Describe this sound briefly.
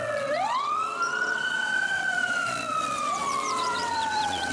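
Fire engine siren wailing.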